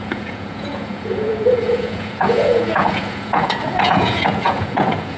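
Slotted metal spatula scraping and knocking against an aluminium karahi as onions and crushed garlic fry in hot oil, over a low sizzle. The spatula strokes start about two seconds in and come a few times a second.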